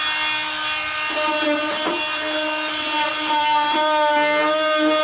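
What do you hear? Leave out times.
Rockwell Sonicrafter oscillating multi-tool running with a steady high hum as its blade scrapes thick Bondo body filler off the metal body.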